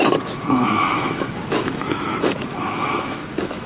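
Handling sounds of a brake caliper bracket being worked by hand while a rolled rag is twisted in its slide-pin bore to clear old grease: a louder scrape right at the start, then soft rubbing and a few light metal clicks.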